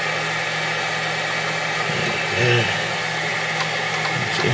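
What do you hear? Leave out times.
Steady hum of the FlashForge Guider II 3D printer's fans running while its hot end is heated.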